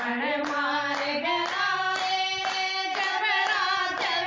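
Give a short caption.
A group of women singing a devotional bhajan together, clapping their hands in a steady rhythm.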